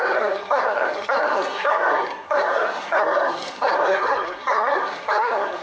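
German Shepherd protection dog barking on command, about ten loud barks in a steady rhythm, each sharp at the start and trailing off. It is an alert bark on the 'watch' command, aimed at a plainly dressed person who poses no threat.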